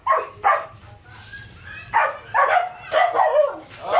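Dogs yipping and whining excitedly in a quick run of short calls, a few at the start and more from about halfway through, eager to be fed.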